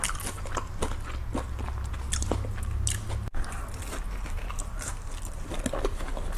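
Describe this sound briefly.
Close-miked biting and chewing of a crunchy hard-shell taco: irregular sharp crunches of the corn shell between chewing sounds.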